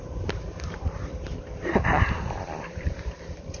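Steady low hum of a fishing boat's engine, with a few sharp clicks from the rod and line as a rockfish is reeled up, and a brief voice sound about two seconds in.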